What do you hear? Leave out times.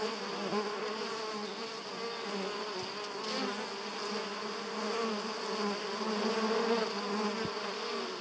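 Honeybees buzzing in flight at the hive entrance: a continuous, many-voiced drone whose pitch wavers, swelling briefly several times as single bees fly close past.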